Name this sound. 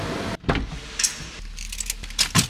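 shopping trolley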